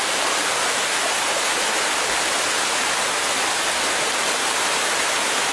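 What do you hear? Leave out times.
Water rushing and splashing over rocks in a cascading stream.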